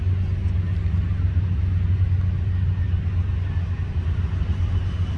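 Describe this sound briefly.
Steady low rumble of a D19E diesel-electric locomotive's engine as it approaches from a distance hauling a freight train, mixed with city traffic.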